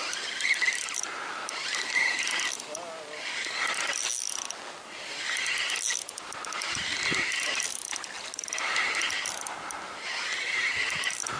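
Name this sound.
fishing reel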